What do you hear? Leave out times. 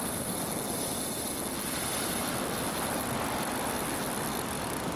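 Ocean surf washing up the beach, a steady rushing noise that swells and eases.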